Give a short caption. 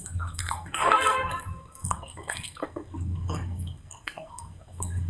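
A person chewing chicken, faint, with many short mouth clicks throughout.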